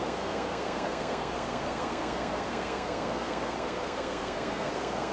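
Ocean surf rushing steadily on the beach: an even wash of noise with no separate wave breaks standing out.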